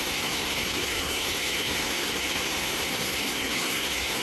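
Steady rushing of water from the enclosure's artificial waterfalls, an even noise that holds the same level throughout.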